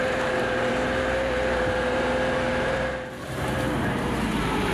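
SHERP N amphibious ATV's turbocharged 1.8-litre three-cylinder diesel engine running steadily under way, with a steady drone. The sound dips briefly about three seconds in, then builds again.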